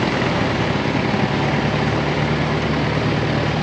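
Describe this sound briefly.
A boat's engine running steadily under way, with water rushing along the hull.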